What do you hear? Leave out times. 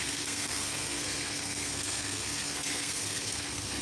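Cubed potato, carrot and green capsicum sizzling steadily in hot mustard oil in a kadai.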